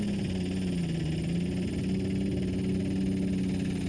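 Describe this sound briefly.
A turbocharged pulling tractor's engine at full revs under load.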